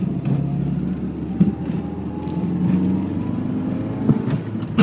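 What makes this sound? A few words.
car engine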